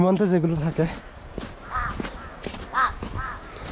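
A man's voice briefly at the start, then a crow cawing several times, about two and three seconds in.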